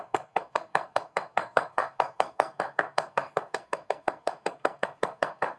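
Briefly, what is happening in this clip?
Brake master cylinder being knocked rapidly against fluid-soaked cardboard on concrete to shake out the leftover brake fluid.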